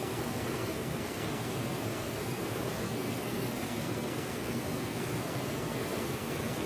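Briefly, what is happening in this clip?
Fast, swollen river in flood rushing past over rocks, a steady even rush of water that does not change.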